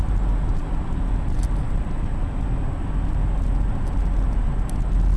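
Road noise inside a moving car at highway speed: a steady, loud low rumble of tyres, engine and wind.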